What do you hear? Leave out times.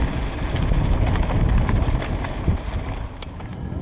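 A mountain bike riding fast over a dirt trail: tyre rumble and the bike rattling over bumps, with wind buffeting the microphone.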